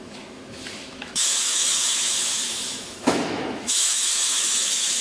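Egg sealing machine's air hissing in two long bursts. A sharp knock comes between them, about three seconds in.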